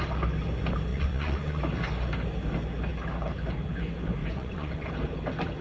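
Leopard 40 sailing catamaran underway: a steady low rumble with water splashing and lapping against the hull, the splashes a little stronger near the end.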